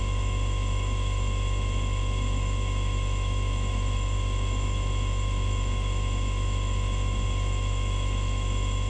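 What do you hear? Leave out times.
Hermetic refrigerator compressor, used as a quiet airbrush compressor, running with a steady low hum while it pumps air into the tank and the pressure builds.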